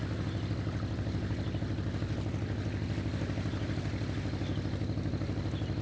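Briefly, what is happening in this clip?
Motorboat engine running steadily, with a fast even chugging.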